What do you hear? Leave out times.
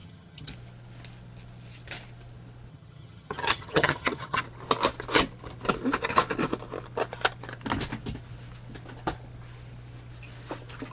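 Trading cards, foil booster packs and cardboard booster boxes being handled on a table: rustling and crinkling with light knocks and clicks, in several bursts with pauses between.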